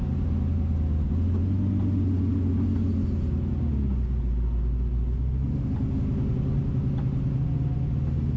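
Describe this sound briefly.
Engine of an FJ40-based off-road buggy heard from inside the vehicle. Its pitch rises and falls repeatedly as the throttle is worked on and off, with most of the sound low and rumbling.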